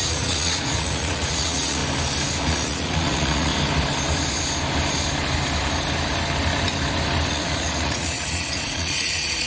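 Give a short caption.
Wood lathe running with a steady motor hum while a turning tool cuts the spinning wooden blank, giving a continuous rasping, scraping noise.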